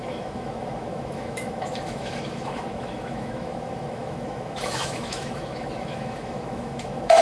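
Water poured from a plastic pitcher into an emptied juice-concentrate can to measure it, faint dripping and filling, with a sharp knock near the end.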